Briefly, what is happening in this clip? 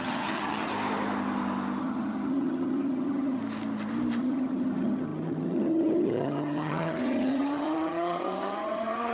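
Car engines revving and accelerating one after another, their pitch climbing and falling again and again.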